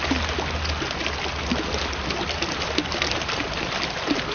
Bolton Hill, Baltimore, MD, USA - Monday Afternoon's Fountain
the sound of the fountain in front of the Brown Center of MICA.
Monday afternoon, sunny.
Using TASCAM D-40.